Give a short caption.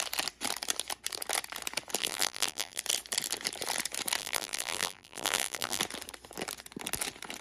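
Thin plastic blind-box wrapper bag being crinkled and pulled open by hand: a dense, continuous crackling rustle.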